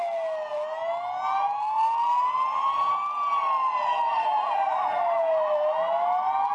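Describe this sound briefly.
Several police car sirens sounding together.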